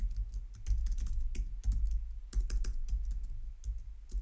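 Typing on a computer keyboard: a quick, irregular run of keystrokes, with a low thump under the clicks.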